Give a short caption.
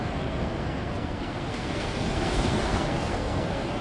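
Ocean surf washing onto the beach, with wind rumbling on the microphone.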